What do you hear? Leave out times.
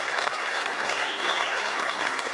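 Audience applauding steadily, a dense clapping that holds through the whole stretch.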